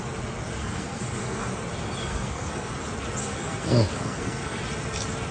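Honeybees buzzing steadily at a hive entrance, a faint continuous hum of many bees on the landing board.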